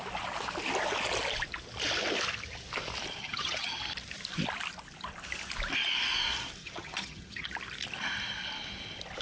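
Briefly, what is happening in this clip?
Hands splashing and sloshing in shallow water, in irregular splashes, with small waves washing in.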